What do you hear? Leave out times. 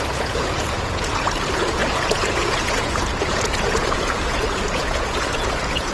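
A fast, rocky mountain stream rushing steadily.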